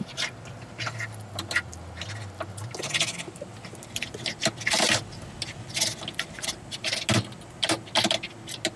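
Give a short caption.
Silicone spatula stirring and scraping mashed potato in a stainless steel saucepan.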